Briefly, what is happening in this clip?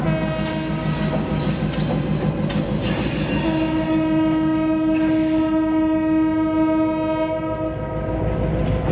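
Diesel switcher locomotive's air horn over the steady rumble of its engine.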